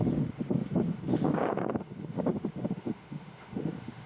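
Wind rustle on a phone microphone with irregular soft knocks from walking on pavement, busiest in the first two seconds with a brief hissing swell, then quieter.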